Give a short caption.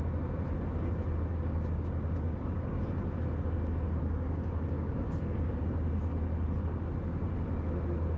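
Steady cabin noise inside an Airbus A319 with its engines running: an even rush of air and engine sound over a strong low hum.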